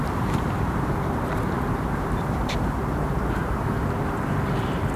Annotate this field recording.
road traffic from Condell Road behind us, River Shannon ahead. From across the river industrial noise. Jet aircraft passing overhead. Some small propeller aircraft from Coonagh airfield.